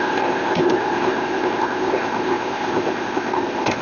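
A few faint, light metal clicks as a flat screwdriver presses on the parts in a Vz.50 pistol slide to free the firing-pin plug, over a steady low hum.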